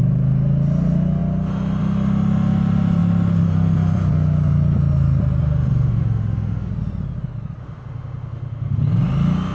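Triumph Bonneville T100's parallel-twin engine pulling away and accelerating, its note rising and then holding steady under way. The engine eases off about seven and a half seconds in and picks up again near the end.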